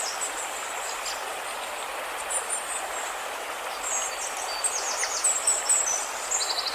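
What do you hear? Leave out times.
Small birds singing outdoors.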